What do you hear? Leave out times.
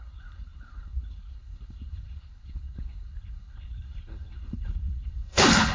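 Wild turkeys calling softly, with faint bird chirps over a low rumble.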